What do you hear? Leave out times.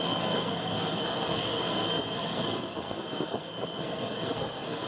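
Boat engine running steadily, with wind rushing over the microphone.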